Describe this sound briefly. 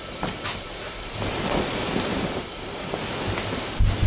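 Feet in tabi socks brushing and sliding over tatami mats, with the rustle of a hakama and kimono, as a person walks into a small room and kneels.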